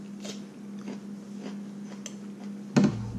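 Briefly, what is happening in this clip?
Mealtime sounds: chewing and small clicks of spoons against bowls.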